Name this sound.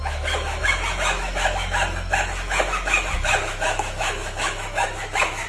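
hacksaw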